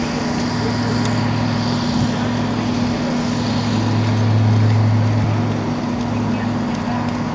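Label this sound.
engine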